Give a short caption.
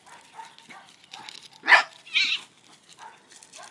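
French bulldog barking at a cat: short sharp barks, mostly in quick pairs, about six in all.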